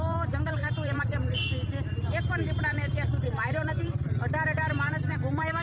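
A woman speaking continuously over a steady low rumble.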